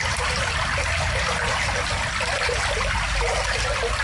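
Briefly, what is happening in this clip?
Small stream flowing and trickling over stones, a steady rush of water.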